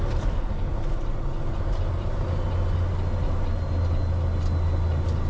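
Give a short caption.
Peterbilt 389X heavy tow truck's diesel engine heard from inside the cab, a steady low drone as the engine brake and foot brakes slow the truck.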